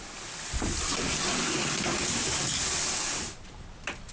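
Plastic kayak hull dragged over sand: a steady scraping hiss that starts just under a second in and stops suddenly about three and a half seconds in, followed by a single click.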